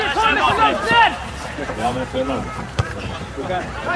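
Men's voices shouting calls across an outdoor football pitch during play, loudest in the first second and a half, with a single sharp knock about three seconds in.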